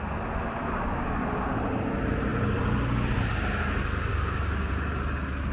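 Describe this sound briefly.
Road traffic with a motor vehicle driving past.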